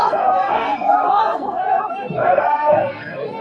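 A crowd of men shouting and calling out together, many voices overlapping in a loud hubbub that eases slightly near the end.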